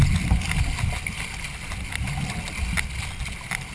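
Racing canoe under way on the water, with wind rumbling on the microphone and faint irregular ticks of paddle and water. The rumble is strongest at the start and eases after about a second.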